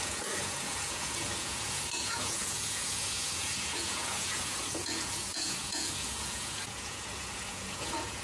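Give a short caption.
Chicken and vegetables sizzling in a nonstick pot while being stirred with a wooden spatula, with scattered sharp knocks and scrapes of the spatula against the pan and clatters of a glass lid being lifted off.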